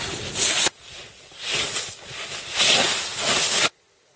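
Snowboard edges scraping and hissing through slushy spring mogul snow, swelling in several surges as the rider turns. The sound cuts off suddenly near the end, leaving near silence.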